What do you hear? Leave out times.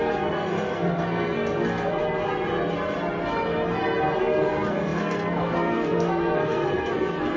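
Bells ringing together in a dense, overlapping peal, their tones sustained and blurring into one another at a steady level.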